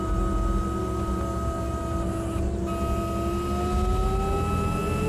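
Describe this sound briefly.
Hydraulic system of the TIV 2 whining as it drives the vehicle's armored side panels, over a low engine rumble.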